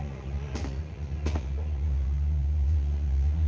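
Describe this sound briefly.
Street traffic: cars and motorcycles passing close by, steady engine and tyre noise that swells and fades as each goes past.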